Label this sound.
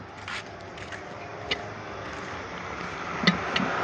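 air hose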